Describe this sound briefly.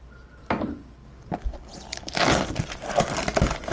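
Plastic shrink-wrap being torn and crinkled off a trading card mega box.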